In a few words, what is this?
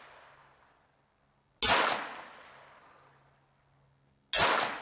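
pistol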